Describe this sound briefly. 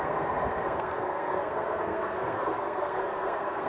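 Electric bike's geared rear hub motor whining steadily under power, several steady tones that waver slightly with speed, over a rushing noise from the ride.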